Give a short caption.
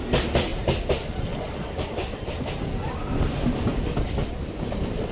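Passenger train running on rails at close range: a steady low rumble, with the wheels clacking over rail joints, often in quick pairs.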